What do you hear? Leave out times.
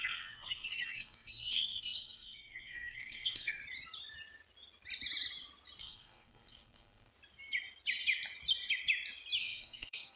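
Songbirds singing at dawn, several overlapping songs, trills and chirps.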